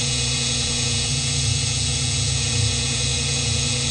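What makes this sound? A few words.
milling machine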